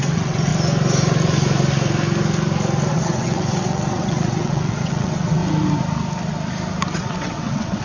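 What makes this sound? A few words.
engine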